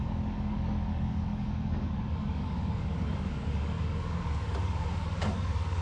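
Polaris RZR side-by-side's engine running at low speed as it is driven up onto a flatbed trailer: a steady low drone that grows stronger about three and a half seconds in, with a single sharp knock near the end.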